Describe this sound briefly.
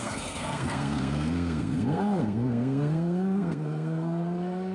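Škoda Fabia rally car at speed.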